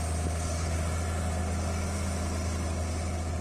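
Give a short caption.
Claas Challenger rubber-tracked tractor's diesel engine running steadily while pulling a cultivator through the soil.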